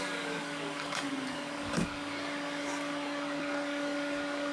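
A steady low hum with a few light clicks and one sharp knock about two seconds in, typical of a workpiece being set against a stop block or test-fitted in a dado.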